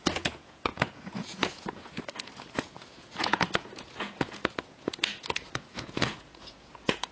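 Camera handling noise: scattered clicks and knocks, with patches of rustling about one and a half and three and a half seconds in, as a handheld camera is moved about and fitted back onto a tripod.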